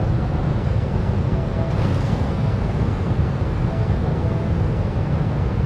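Steady roar of rushing river water by a waterfall, a continuous rumbling hiss with no pauses.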